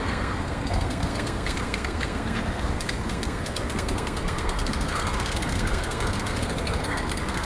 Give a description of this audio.
Sound waving bamboo, In the Park, Distant sound of school, Zoom H4n+ Soundman OKM II